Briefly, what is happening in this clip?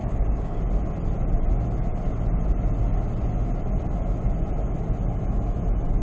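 Steady wind and road rumble on a microphone mounted outside a moving truck's windshield.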